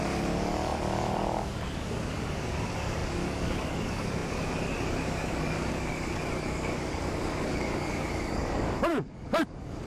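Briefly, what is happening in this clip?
KTM 1290's V-twin engine running under way, under heavy wind rush on the microphone.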